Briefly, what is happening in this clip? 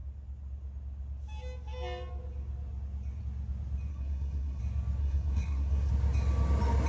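A diesel-hauled freight train approaches and passes.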